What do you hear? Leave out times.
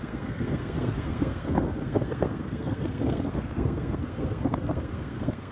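Motorcycle running on the move through city traffic.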